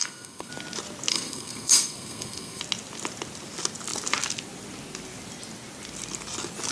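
Thin plastic drink bottle crinkling and clicking as it is handled, with scattered small taps and rustles and one sharp knock about one and a half seconds in.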